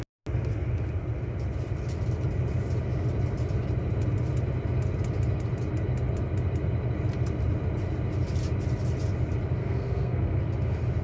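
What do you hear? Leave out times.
Passenger train running at speed, heard inside the carriage: a steady low rumble.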